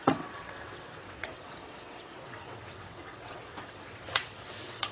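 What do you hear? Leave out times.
Scoped air rifle being handled: several sharp clicks.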